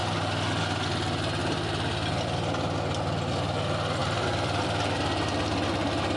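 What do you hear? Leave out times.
Swaraj Code mini tractor's single-cylinder diesel engine running steadily at idle, with a low, even hum and a light diesel clatter.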